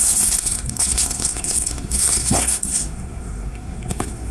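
Plastic wrapping on a card deck being torn open and crinkled, in three rustling bursts over the first three seconds.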